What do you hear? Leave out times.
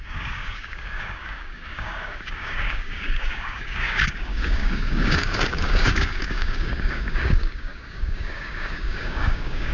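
Ocean surf and rushing, splashing water close to the microphone as a surfboard moves through choppy waves, with wind buffeting the microphone and a deep rumble.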